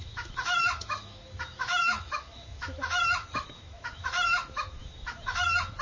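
A chicken calling five times in a steady series, one short call about every second and a quarter.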